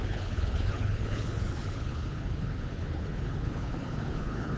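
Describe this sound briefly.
Town-centre street traffic: motor vehicles passing close by over a steady traffic hum.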